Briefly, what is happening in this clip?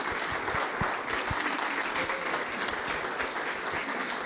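Audience applauding.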